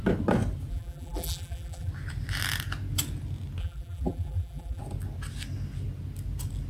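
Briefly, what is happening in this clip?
Planner stickers being peeled from their sheet and pressed onto paper pages: soft paper rustles and a few sharp clicks.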